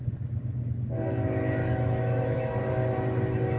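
Approaching diesel freight locomotive with its engine rumbling low. About a second in it starts sounding its air horn, a steady chord of several notes held to the end.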